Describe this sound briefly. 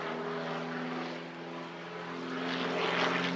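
Piston engine and propeller of a small aerobatic biplane flying a smoke-trailing display, its engine note rising and falling in pitch as it climbs and rolls.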